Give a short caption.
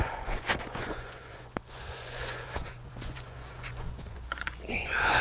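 Footsteps on grass with scattered clicks and knocks of handling tools and a spray gun, over a steady low hum.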